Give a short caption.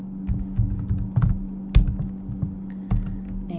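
Typing on a computer keyboard: quick irregular key clicks as a phone number is entered, over a steady low hum.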